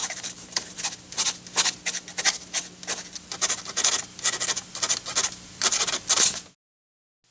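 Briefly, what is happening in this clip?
Ballpoint pen writing on a paper pad.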